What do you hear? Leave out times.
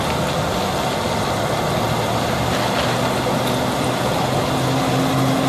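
Fries deep-frying in hot oil, a steady sizzle.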